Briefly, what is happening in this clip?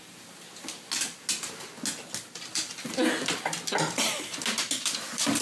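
A border collie and a cat play-fighting on a hardwood floor: a busy scuffle of quick taps and knocks.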